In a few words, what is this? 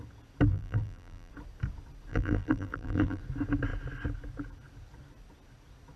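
kayak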